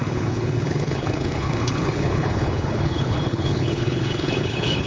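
Motorbike traffic: a steady, loud low engine rumble, with a high steady tone sounding about three seconds in and again from about four seconds to the end.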